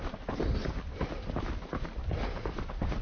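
Footsteps of runners on a dirt trail, an irregular crunching of shoes about two to three steps a second, at a tired walk-jog pace.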